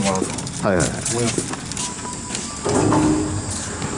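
Short voiced exclamations and chatter from several people, three brief bursts, with light jingling and clicking between them.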